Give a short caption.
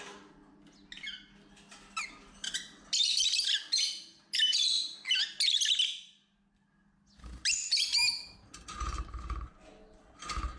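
Lovebirds calling.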